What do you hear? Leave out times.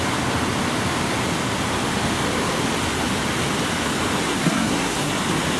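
Steady outdoor noise, a mix of hiss and low rumble, with a few brief knocks from handling the camera.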